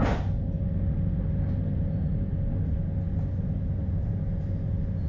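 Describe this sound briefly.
Passenger train running along the line, heard from inside the carriage.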